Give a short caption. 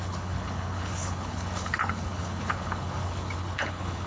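Scattered sharp metallic clicks and taps, about a dozen at uneven intervals, from hands and tools working bolts onto a car's engine mount, over a steady low hum.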